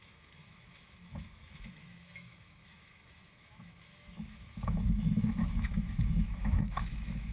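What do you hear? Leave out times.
Off-road 4x4 moving through mud: a faint low rumble.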